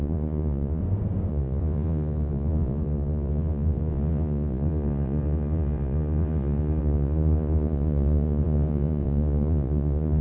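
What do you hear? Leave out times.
A steady low rumble with a faint high whine above it, unchanging throughout.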